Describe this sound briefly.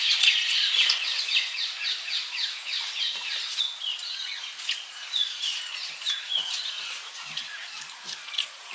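Many small birds chirping and twittering continuously.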